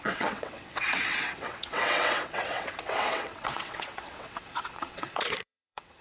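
Rustling and scraping handling noises with a few knocks. Near the end comes a sharp click and a brief break in the sound as the recording cuts.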